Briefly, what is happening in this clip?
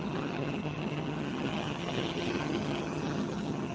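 Steady, loud rush of wind buffeting the microphone, mixed with engine and road noise from a moving vehicle.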